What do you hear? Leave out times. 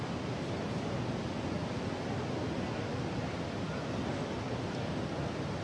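Steady background noise of an indoor sports hall: an even hiss with no distinct clicks, calls or other events.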